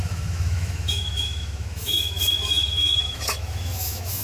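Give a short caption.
Steady low rumble of background traffic, with a few sharp clicks and taps as a circuit board and tools are handled on a workbench, and a few brief high squeaks.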